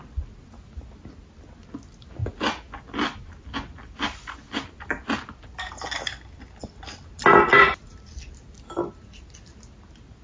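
Close-up crunching of a homemade cucumber pickle slice being bitten and chewed, short crunches about two a second, with a much louder double crunch about two-thirds of the way through.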